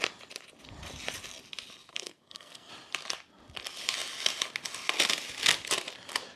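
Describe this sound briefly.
Blue painter's tape being peeled off an acrylic sheet and crumpled in the hand: an irregular run of crackling, tearing rasps and small clicks.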